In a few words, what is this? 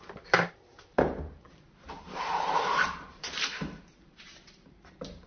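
hand plane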